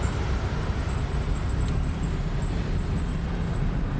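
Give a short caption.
Steady low engine and road rumble inside a moving police patrol car.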